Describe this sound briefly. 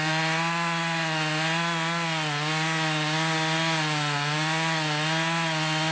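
Husqvarna 450 chainsaw's 50 cc X-Torq two-stroke engine running at full throttle while the chain cuts through a log, its pitch dipping slightly under load now and then.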